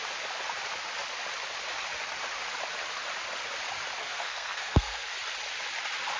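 Water of a limestone waterfall rushing as a steady noise, with one sharp thump about four and a half seconds in.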